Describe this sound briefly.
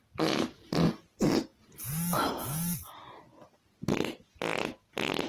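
A string of farts, about fifteen one after another with dead-silent gaps between.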